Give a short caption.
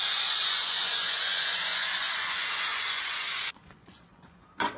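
Handheld power tool cutting into a scooter's body.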